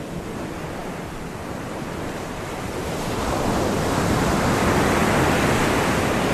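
Ocean surf: a steady wash of waves that swells louder about halfway through.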